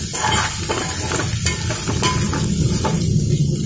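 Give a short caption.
Tendli (ivy gourd) and onions sizzling in oil in an aluminium pan while a metal spoon stirs them, with repeated scrapes and knocks of the spoon against the pan over the steady frying hiss.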